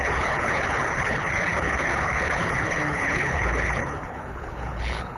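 Steady rush of wind and small waves lapping at a rocky shoreline, with irregular low rumble from wind on the microphone; it drops off about three and a half seconds in, and a faint click follows about a second later.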